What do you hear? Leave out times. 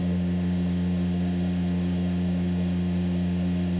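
Ditch Witch SK600 tracked mini skid steer's engine running at a steady, even pitch while the machine drives and works its loader arms in the dirt.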